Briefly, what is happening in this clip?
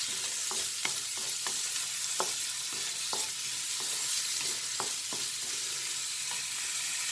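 Chopped capsicum, carrot and onion sizzling in hot oil in a metal kadhai while being stir-fried with a flat spatula.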